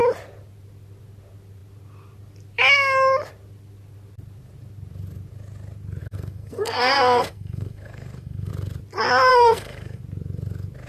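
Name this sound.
cat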